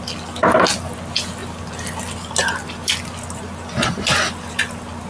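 Sauce poured from a small glass bowl over food, with a brief wet splatter a little under a second in. Scattered small wet clicks and taps follow as fingers pick through the food.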